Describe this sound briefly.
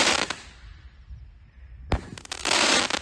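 Brothers Pyrotechnics Angel Dust XL, a Category F2 firework barrage, firing three shots.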